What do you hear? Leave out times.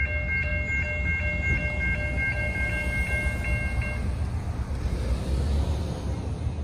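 CSX freight train's diesel locomotives rumbling as they approach on street-running track.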